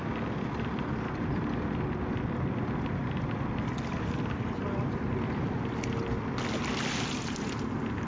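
Steady rumble of a boat on the water with wind buffeting the microphone, and a short splash about seven seconds in as a king salmon thrashes at the surface beside the boat.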